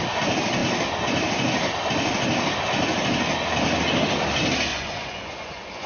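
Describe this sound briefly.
Humsafar Express passenger coaches rushing past at speed, their wheels beating a regular clickety-clack.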